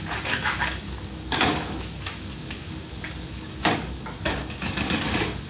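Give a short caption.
Food sizzling in oil in a frying pan on a gas stove, with a utensil clicking and scraping against the pan as it is stirred.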